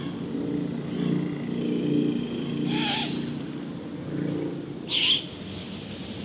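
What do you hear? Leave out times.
Great horned owls screeching.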